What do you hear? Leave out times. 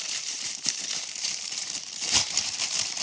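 Clear plastic bag crinkling and crackling as hands work it off a small toy.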